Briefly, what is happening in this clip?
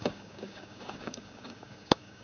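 Light, irregular taps and scratches of a cat's paw and claws on a cardboard box: several sharp clicks spaced unevenly, with soft rustling between them.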